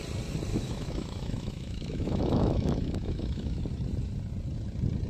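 Wind buffeting the microphone: a loud, irregular low rumble that swells about two and a half seconds in.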